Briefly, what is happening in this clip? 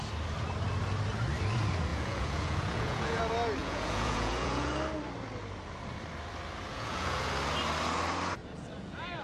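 A convoy of vehicles passing at close range: a pickup truck, motorcycles and SUVs. Their engines run with a steady low drone.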